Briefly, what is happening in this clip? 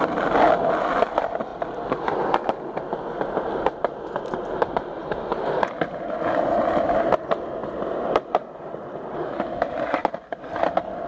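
Skateboard wheels rolling on a concrete sidewalk: a steady rumble with frequent sharp clacks.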